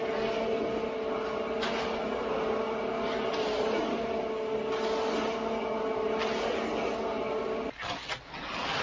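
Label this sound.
concrete conveyor truck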